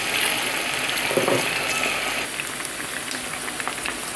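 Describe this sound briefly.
Chicken pieces frying in hot oil in a pan: a steady sizzle with scattered small pops and clicks, stirred now and then with a wooden spatula.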